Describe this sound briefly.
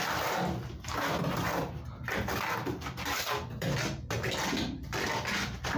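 Steel plastering trowel scraping wet cement plaster onto a concrete block wall, in repeated rough strokes with short pauses between them.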